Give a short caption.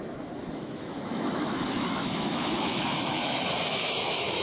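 Jet engine noise from a formation of KAI T-50B Golden Eagle jets flying past overhead.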